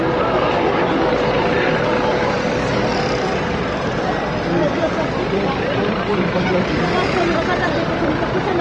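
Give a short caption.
Busy outdoor street ambience: a steady mechanical drone with distant voices of people around.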